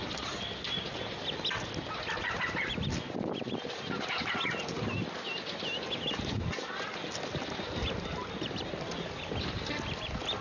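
A brood of ducklings peeping with many short, high chirps, heaviest about three and a half to five and a half seconds in and again near the end, while they shuffle and scuff about in a shallow plastic tray of sand.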